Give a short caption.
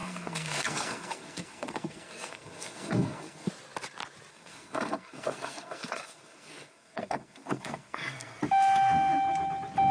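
Clicks and knocks from the centre console lid and compartments being handled.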